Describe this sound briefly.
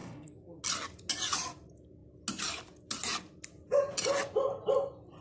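Metal spatula scraping and clanking against a wok as chayote and boiled eggs in oyster sauce are stirred, in separate strokes.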